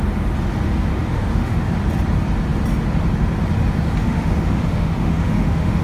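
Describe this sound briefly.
Steady low road and engine rumble heard inside the cabin of a vehicle travelling at highway speed.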